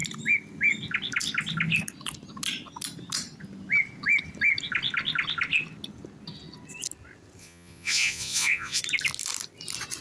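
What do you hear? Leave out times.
Crunching and chewing of a butter biscuit, heard as many small crisp clicks.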